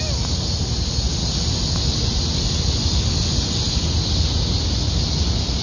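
Outdoor ambience: a steady low rumble under a high, even drone of insects. A brief, faint warbling call comes just after the start.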